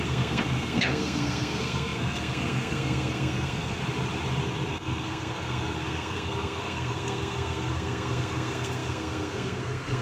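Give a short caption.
Caterpillar 320D2 tracked excavator's diesel engine running steadily.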